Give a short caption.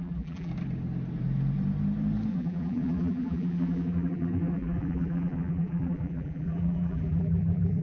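Lamborghini Huracán Performante's naturally aspirated V10 revving and accelerating, its pitch climbing and dropping repeatedly through the gears.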